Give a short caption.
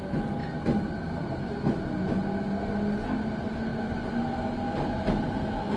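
Electric commuter train running, heard from inside the carriage.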